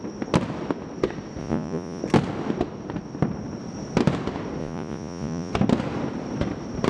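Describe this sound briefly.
Aerial firework shells bursting during a display.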